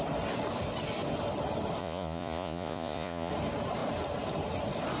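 Tomato sauce simmering in a frying pan on a gas burner, a steady bubbling hiss.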